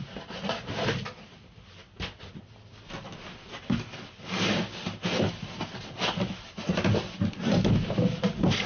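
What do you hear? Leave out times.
Cardboard and foam packing rubbing and scraping as a heavy folded portable solar panel is worked out of its shipping box, in irregular scrapes with scattered knocks.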